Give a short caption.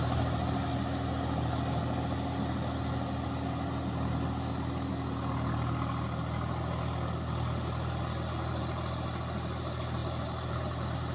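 Sonalika 47 RX 4WD tractor's diesel engine running steadily under load, driving a rotavator that churns flooded paddy mud.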